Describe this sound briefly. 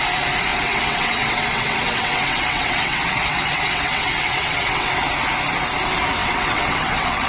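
Sawmill vertical band saw running and sawing meranti timber, a steady mechanical noise with no letup.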